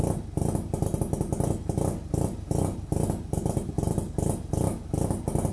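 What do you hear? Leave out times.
Bridgeported Mazda 13B-REW two-rotor rotary engine running at a rough, low idle.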